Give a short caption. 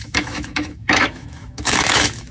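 Tarot cards being handled on a wooden table: irregular clusters of sharp snaps and rustles as the cards are shuffled and laid down.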